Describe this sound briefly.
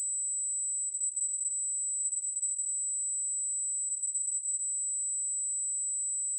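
A steady, high-pitched 7842 Hz pure sine-wave test tone, one unchanging pitch held throughout.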